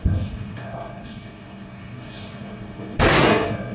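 A duller knock just after the start, then one sudden, very loud bang about three seconds in that fades within half a second.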